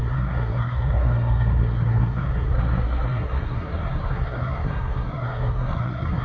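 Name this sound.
aircraft engine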